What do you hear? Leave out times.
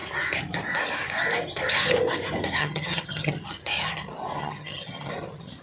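Low, indistinct speech with scattered small clicks.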